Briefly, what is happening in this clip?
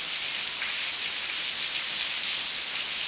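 Heavy rain falling steadily, a dense, even hiss of many drops that holds the same level throughout.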